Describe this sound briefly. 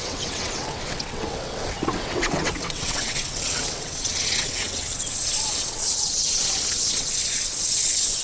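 Water pouring and splashing onto soil while vegetables are watered by hand.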